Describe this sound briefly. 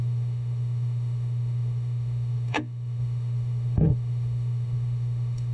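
Steady low hum, as heard underwater, typical of a submersible tank pump running.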